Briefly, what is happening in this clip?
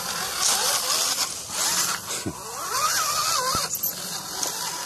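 Axial Wraith RC rock crawler's 80T brushed motor and drivetrain whining, the pitch rising and falling with the throttle as it crawls. Scattered clicks and scrapes from the tyres working over boards and rocks.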